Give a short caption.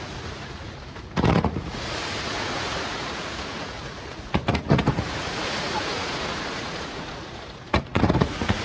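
Aerial fireworks display.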